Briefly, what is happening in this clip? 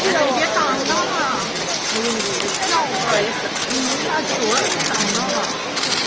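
Indistinct chatter of several overlapping voices, with no clear words.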